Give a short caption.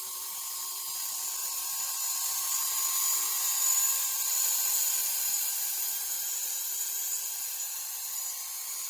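Model RC helicopter's motor and rotor whining steadily at a high pitch.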